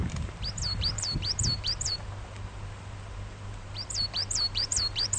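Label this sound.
songbird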